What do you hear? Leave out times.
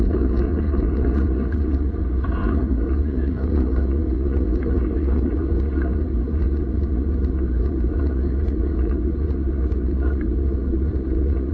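Historic train running, heard from on board as a steady low rumble with faint scattered clicks.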